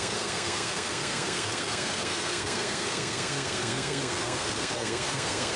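Steady rush of a tall plunge waterfall, an even hiss of falling water that does not vary.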